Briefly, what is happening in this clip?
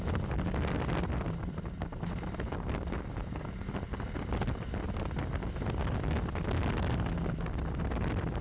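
BMW F800R's parallel-twin engine running while riding, with wind buffeting the microphone.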